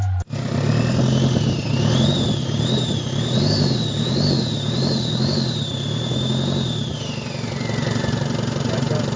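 Hyundai Starex diesel engine running and being revved up and down again and again, about once a second. A high whine rises and falls with the engine speed.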